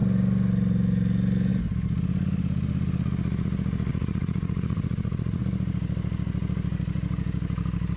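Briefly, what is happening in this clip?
2020 Aprilia RS660's parallel-twin engine through a Mivv aftermarket exhaust, running at low revs while the bike creeps along at walking pace.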